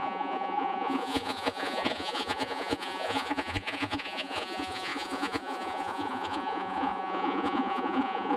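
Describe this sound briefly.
Twin-shaft shredder running with a steady motor hum while its toothed blades grind a husked coconut.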